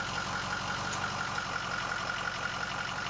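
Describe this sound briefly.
Ford 6.0L Power Stroke V8 turbo-diesel idling steadily, with a steady high whine over the low engine note.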